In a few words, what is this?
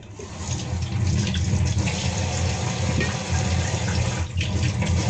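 water tap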